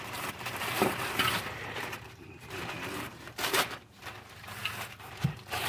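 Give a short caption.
Clear plastic bag crinkling and rustling as a new wheel bearing hub assembly is handled and unwrapped, with a few sharper crackles.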